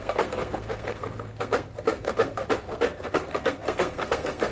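Folded paper raffle slips rattling and tumbling inside a clear plastic container that is being shaken back and forth to mix them: a fast, uneven run of clatters, about five or six a second.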